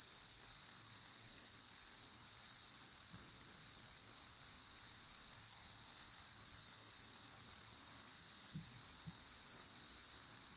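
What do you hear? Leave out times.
Jungle insect chorus: a loud, steady, high-pitched hiss of countless insects calling together, unchanging throughout.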